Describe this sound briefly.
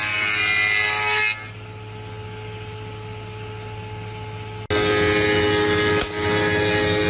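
Spindle moulder (wood shaper) running and cutting a moulding profile along a hardwood board: a steady machine whine of several held tones with cutting noise.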